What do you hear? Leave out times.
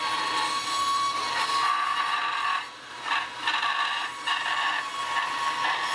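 Bandsaw running and cutting through a block of hard maple, a steady sawing sound.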